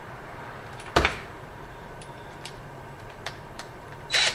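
Handling of a cordless impact driver and hand tools on a workbench: a sharp knock about a second in, a few light clicks, then a brief scraping rustle near the end.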